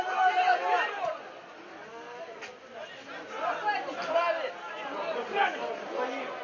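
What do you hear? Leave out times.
Shouting voices on a football pitch, players and a small crowd calling out during play, with a few sharp knocks.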